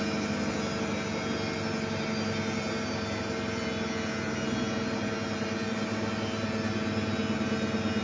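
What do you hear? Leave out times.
Samsung front-loading washing machine on its high-speed spin, the drum and motor giving a steady hum and whine.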